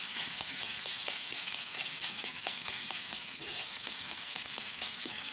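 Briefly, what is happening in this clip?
Food frying in hot oil in an aluminium kadai, with a metal spatula scraping and stirring against the pan.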